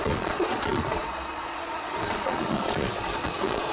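Vinyl wrap film with a pink glitter finish crackling and snapping a few times as it is stretched and lifted over the car body, over the steady hiss of a heat gun running.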